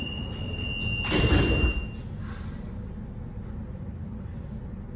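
Sliding passenger doors of a CAF metro train closing, with a steady high tone sounding as they move; they shut with a loud thud about one and a half seconds in, and the tone stops just after. A steady low hum of the standing train carries on underneath.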